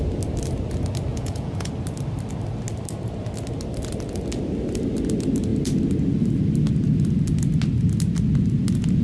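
Low, rushing snowstorm wind that eases a little about three seconds in and swells again toward the end, with scattered sharp crackles throughout.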